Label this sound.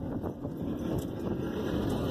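wind noise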